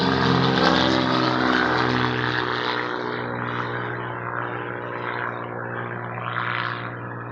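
Sonex light airplane's piston engine and propeller passing overhead on a flyby: the engine note drops slightly in pitch as it goes by, then fades steadily as the plane flies away.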